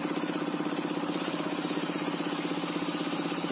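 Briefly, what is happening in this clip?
Single-cylinder 'dompeng' diesel engine running steadily with a fast, even pulse, powering a home-built table circular saw.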